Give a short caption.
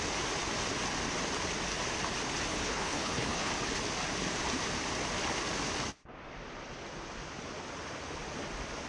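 Small waterfall cascading over rocks into a stream: steady rushing, splashing water.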